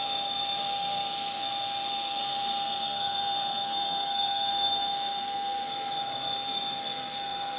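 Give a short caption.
Small jet aircraft's engines whining as it taxis in, a steady high-pitched whine over a hiss of rushing air.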